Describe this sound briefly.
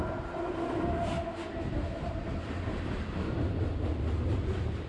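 Freight train passing close by on the adjacent track.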